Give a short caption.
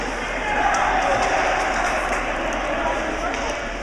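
Ice hockey game sounds in a rink.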